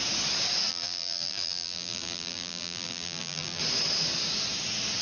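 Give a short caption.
L6036 RC quadcopter's electric motors and propellers running, a steady rushing hiss with a high whine that wavers in pitch and swells a few times as the aircraft manoeuvres.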